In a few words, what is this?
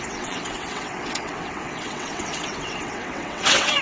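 outdoor ambience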